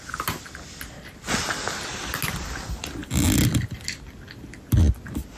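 Cat eating dry kibble from a bowl: faint, irregular crunching and small clicks, with a dull thump about four and a half seconds in.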